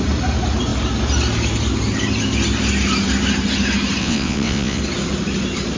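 Belanger car wash wrap-around brushes spinning against a car's front and side, with a steady machine hum under the scrubbing, swishing noise of wet cloth on the body. The scrubbing grows louder in the middle.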